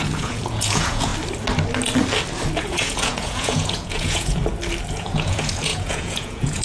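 Close-miked eating sounds: wet chewing and lip smacks, with fingers squelching through rice and curry, heard as many small irregular clicks.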